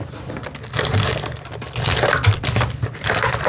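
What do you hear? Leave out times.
Plastic and foil wrapping being torn off and crinkled while a 2023 Panini Chronicles Racing hobby box of trading cards and its packs are opened, in irregular rustling spells with a few sharp cardboard taps.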